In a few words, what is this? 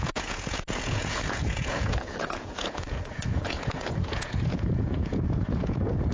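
breathing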